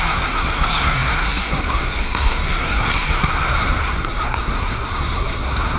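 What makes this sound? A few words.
water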